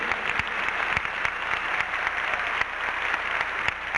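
Audience applauding in an arena, many hands clapping at once, easing off slightly near the end.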